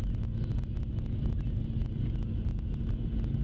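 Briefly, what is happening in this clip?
Boeing 737-700's CFM56-7B jet engines at takeoff thrust, heard inside the cabin over the wing: a loud, steady rush of engine and airflow noise through the takeoff roll and liftoff.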